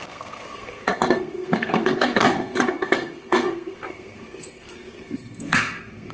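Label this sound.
frying food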